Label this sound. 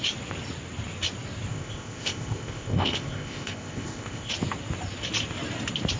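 knife cutting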